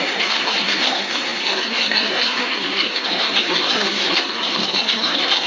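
Core-filled snack extrusion line running: a steady, dense mechanical noise with a fast, fine rattle, from the extruder and its drives.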